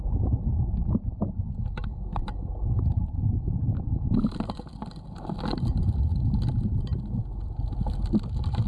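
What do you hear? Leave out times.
Underwater sound of a gold suction dredge working a river bottom: a steady, muffled low rumble with many sharp clicks and knocks of stones and gravel rattling at the suction nozzle.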